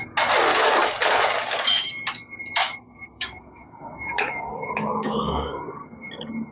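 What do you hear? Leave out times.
A hammer striking metal in bursts of quick, regular blows, each with a short metallic ring.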